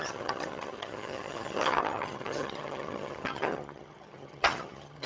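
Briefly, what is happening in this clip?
Forklift engine running steadily, with occasional knocks and clatter.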